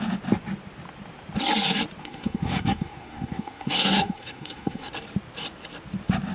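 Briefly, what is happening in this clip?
Diecast model car handled and turned on a wooden tabletop: light rubbing and small clicks.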